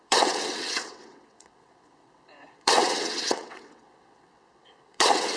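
SKS semi-automatic rifle firing three shots, about two and a half seconds apart. Each shot rings out with a short echoing tail.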